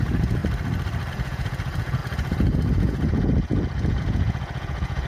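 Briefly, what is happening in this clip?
Low, rough rumble of a vehicle engine running.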